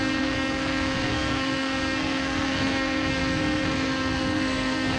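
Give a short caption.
TBS Caipirinha 2 flying wing's electric motor and pusher propeller running at a steady, unchanging pitch in cruise, with wind rushing over the onboard camera's microphone.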